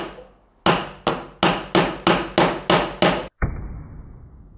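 Nine sharp knocks, coming faster toward the end, as a Xiaomi 14 Pro phone is used as a hammer: its Dragon Crystal Glass screen strikes a nail head and drives the nail into a wooden board. After the last knock comes a dull, low boom that fades out over about a second and a half.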